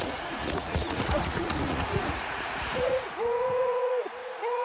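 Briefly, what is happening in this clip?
Loud, drawn-out wordless shouts from men's voices over constant stadium crowd noise.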